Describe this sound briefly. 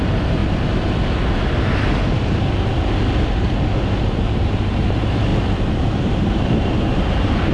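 Motorcycle engine running steadily while riding, under heavy wind rush on the microphone.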